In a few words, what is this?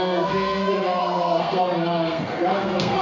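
wrestling ring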